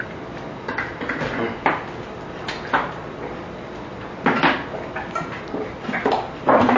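Eating and drinking at a table: faint clinks and scrapes of a spoon in a plastic pudding cup and a plastic two-litre soda bottle being handled, with a few louder noisy sounds about four seconds in and again near the end.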